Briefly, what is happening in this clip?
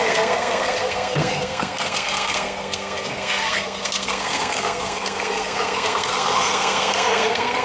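Battery-powered toy train, a model diesel locomotive pulling a plastic carriage, running around a plastic track with a steady whir of its small geared motor and clatter of its wheels.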